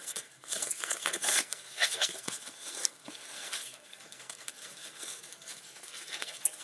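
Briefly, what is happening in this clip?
Ferret scrabbling inside a cardboard box: quick irregular scratches, knocks and rustles of cardboard.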